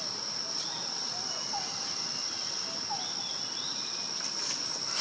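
Insects singing outdoors: a steady, unbroken high-pitched drone, with a few soft short chirps and some light rustling clicks about five seconds in.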